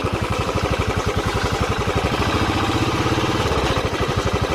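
Royal Enfield Classic 350's single-cylinder engine running at low speed on a dirt track, with an even beat of about a dozen firing pulses a second. The beat strengthens a little in the middle and eases about four seconds in.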